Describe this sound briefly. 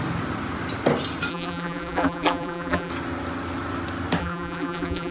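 Naan being made at a tandoor: scattered sharp knocks and metallic clinks from dough handling and the baker's metal tandoor rods, with two brief rattles, over a steady background hum.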